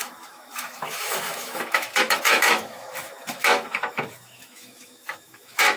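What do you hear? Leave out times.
A 6T40 transmission solenoid body and valve body handled on a metal drip tray: irregular plastic clicks, knocks and short scrapes as the parts are lifted, pressed and slid.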